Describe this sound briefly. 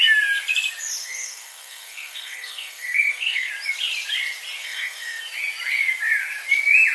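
Birds chirping and calling in busy bursts of short, quick notes, with a steady faint hiss behind them.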